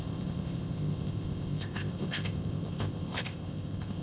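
1969 Ford Mustang GT's V8 idling steadily, with a few sharp clicks and knocks from the hood being lowered and pressed shut, the loudest near the end.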